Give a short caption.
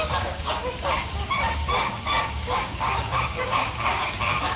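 A flock of American flamingos calling nonstop, many short calls overlapping into a continuous chatter.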